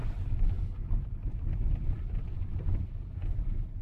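Low, steady rumble inside a Volkswagen car's cabin: engine and tyres as the car rolls slowly along a rough track, coasting with the throttle released.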